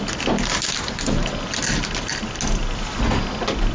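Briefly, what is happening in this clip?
Light rustles and small taps of hands handling crafting materials.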